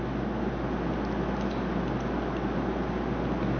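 Steady background noise: a constant low hum under an even hiss, with a few faint light ticks.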